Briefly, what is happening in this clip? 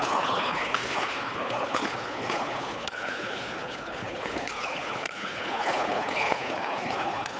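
Pickleball paddles striking the hollow plastic ball and the ball bouncing, many sharp irregular pops from the game and neighbouring courts, over a background din of voices.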